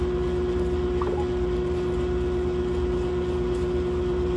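Steady low electrical hum with one constant tone and an even rumble beneath it.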